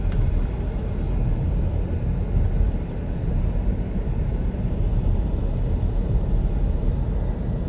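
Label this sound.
car road noise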